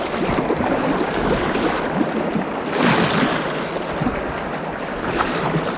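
Fast river current rushing around a whitewater kayak, with the paddle splashing through the water and wind buffeting the microphone; the rush swells louder for a moment about two and a half seconds in.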